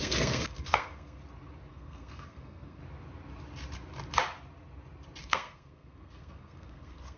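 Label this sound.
tap water, knife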